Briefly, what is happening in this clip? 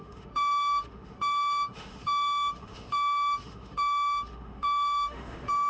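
Tow truck's engine running.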